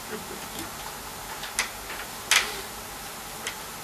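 A few faint, irregularly spaced light clicks and knocks over quiet room tone, the sharpest about two and a half seconds in.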